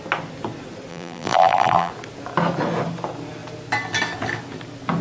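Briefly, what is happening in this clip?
Chopped chocolate being handled: a kitchen knife scraping and tapping on a plastic cutting board, and chocolate chunks clattering into a small metal saucepan. Irregular knocks and scrapes.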